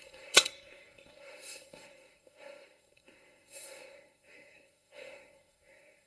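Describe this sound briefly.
Paintball marker shots.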